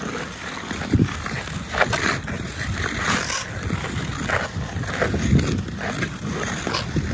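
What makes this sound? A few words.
ice skates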